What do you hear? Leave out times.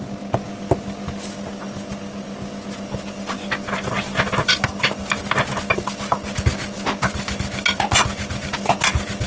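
Irregular clinks and knocks of kitchenware, a ceramic plate and an enamel pot, being handled and set down on a granite countertop.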